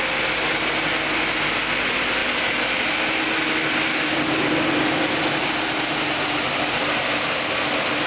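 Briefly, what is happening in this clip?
HK-0104/B movable bridge saw cutting a marble slab: its motor runs steadily while the water-cooled diamond disc grinds through the stone. The result is a steady hiss with a hum under it.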